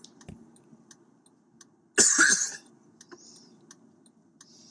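A man coughing once, harsh and close to the microphone, about two seconds in, with faint scattered ticking clicks around it.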